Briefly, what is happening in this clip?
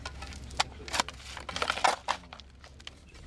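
A shovel digging into loose soil and earth being tipped into a grave.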